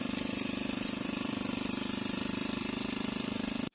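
A small engine on the fishing boat running steadily at idle with a fast, even pulse; the sound cuts out for an instant near the end.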